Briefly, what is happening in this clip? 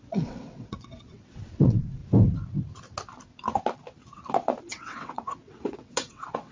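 Water-soaked baked clay pot pieces bitten and chewed close to the microphone: irregular dry crunches and clicks one after another.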